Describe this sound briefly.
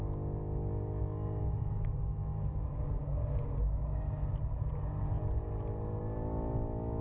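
BMW M5 F90's twin-turbo V8 heard from inside the cabin, pulling hard with its pitch climbing.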